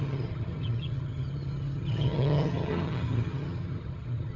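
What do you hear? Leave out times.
Subaru Levorg 2.0T's turbocharged flat-four engine through a catless downpipe and valved performance exhaust, revved again and again. The first three short revs are quieter, with the exhaust valves closed.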